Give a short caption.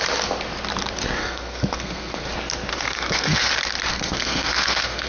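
Cardboard takeout box being handled, with faint crinkling rustles and scattered clicks in two stretches.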